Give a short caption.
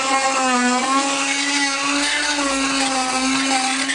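Chicago Electric oscillating multi-tool with a carbide tile and masonry blade running continuously as it works at the mortar under an old floor tile. It gives a steady high buzz whose pitch dips and wavers as the blade is pressed in and loaded.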